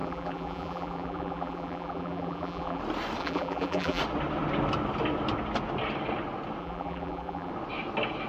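Steady engine and road noise inside a moving car's cabin on a slushy road. Scattered sharp clicks and knocks come through the middle of the stretch.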